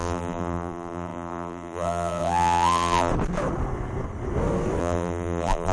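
A 5-inch FPV racing quadcopter's four 2306 2750 kV brushless motors and props whining, heard through its onboard camera's microphone. The pitch rises and falls with the throttle: high at the start, dropping to a low hum, climbing again about two seconds in, with a brief sharp blip near the end.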